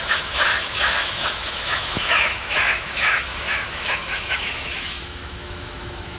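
Pressure washer jet hissing as it blasts across a wet concrete floor and a plastic scoop, the spray pulsing about twice a second. About three-quarters of the way through it turns quieter and a steady hum comes in.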